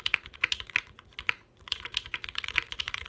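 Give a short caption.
Continuous fast typing on a 60% aluminium mechanical keyboard with lubed Gateron Ink Black V1 linear switches on a leaf-spring aluminium plate, GMK ABS keycaps and a shelf-liner-damped case: dense keystroke clacks.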